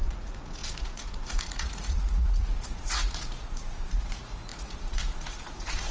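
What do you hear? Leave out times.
Foil wrapper of an Upper Deck SPX hockey card pack being torn open and crinkled by hand: a run of irregular crackling tears and rustles.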